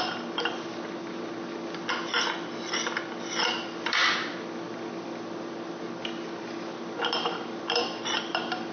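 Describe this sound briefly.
Scattered metallic clicks and clinks as hands turn the Turin DF83 flat-burr grinder's adjustment dial and burr carrier toward the zero point.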